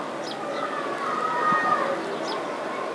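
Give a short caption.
Tortoise biting and crunching into a juicy vegetable slice, with a few small crisp snaps as it bites.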